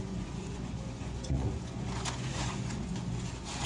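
A single thump about one and a half seconds in, over a steady low hum, followed by soft rustling of a brown paper sandwich bag being handled.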